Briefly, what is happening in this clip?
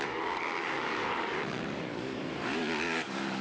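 ATV (quad bike) engine running and revving, its pitch wavering up and down.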